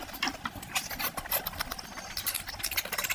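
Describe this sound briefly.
Close-miked mouth sounds of a person eating luchi with mutton curry: wet chewing and lip-smacking heard as a steady run of irregular sharp clicks.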